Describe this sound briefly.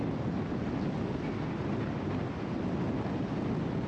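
Car driving along a paved road: steady tyre and wind noise, with wind buffeting the microphone.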